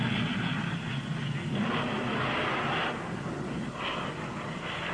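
Skycycle X-2 steam-powered rocket's noisy roar as it climbs away after launch, heard through thin archival broadcast audio. The rush eases and turns patchy after about three seconds.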